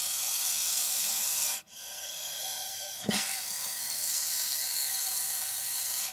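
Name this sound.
snake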